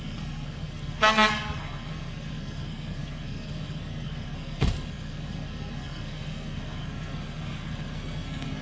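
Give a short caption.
A diesel engine idles steadily under everything: the mini excavator standing by with its arm rigged to the ditched pickup.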